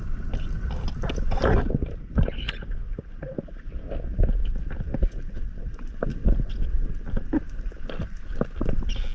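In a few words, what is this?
water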